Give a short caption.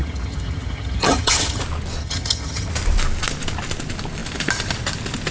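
Recurve bow shot.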